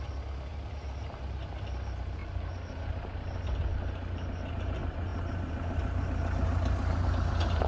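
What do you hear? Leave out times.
A motor vehicle on the move.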